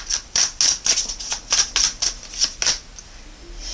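A deck of oracle cards being shuffled by hand: a rapid, irregular run of crisp card clicks and flicks that thins out and stops about three seconds in.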